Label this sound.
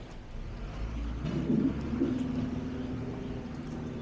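machine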